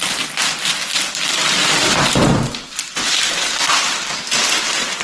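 Plastic-wrapped parts rustling and crinkling as they are handled and lifted out of a cardboard shipping box, with a louder thump about two seconds in.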